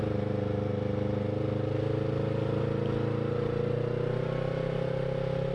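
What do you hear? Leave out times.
Motorcycle engine running steadily while riding at low speed.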